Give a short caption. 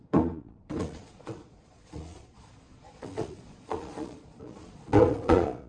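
Irregular knocks, bumps and scrapes of objects being handled in a small room.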